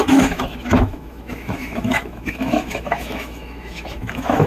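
Cardboard box being opened by hand: flaps scraping and rustling, with two sharper knocks in the first second.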